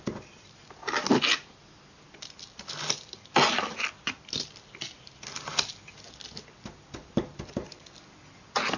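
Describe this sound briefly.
Sand being rammed into a small box with a wooden stick and scraped off with a metal blade: irregular taps, knocks and short scrapes.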